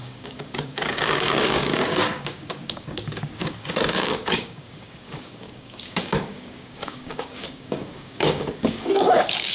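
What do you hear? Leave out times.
Cardboard box being opened by hand.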